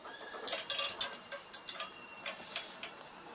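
Metal clinks and clicks of a small steel pot being gripped with metal pot tongs, lifted out of the larger pot of a double boiler and set on the counter: a cluster of sharp clinks about half a second in, then a few lighter clicks.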